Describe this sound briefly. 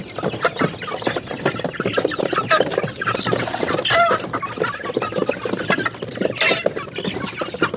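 A flock of hungry young chickens clucking continuously as they feed.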